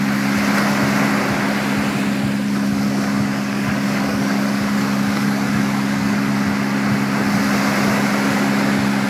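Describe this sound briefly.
Small Mediterranean waves breaking and washing up a sandy shore.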